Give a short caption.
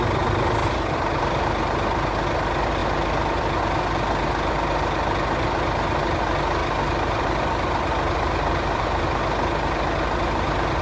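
Class 66 diesel-electric freight locomotive's two-stroke V12 engine running steadily as it approaches slowly.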